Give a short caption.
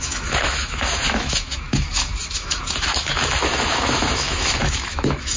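Hands crushing and crumbling pressed gym chalk chunks into loose chalk powder: irregular soft crunches and snaps over a dry, powdery crackle.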